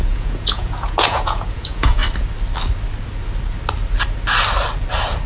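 A metal spoon clicks and scrapes against a plate of rice and fried chicken in scattered short strokes, with faint chewing. Two brief scraping sounds come close together near the end.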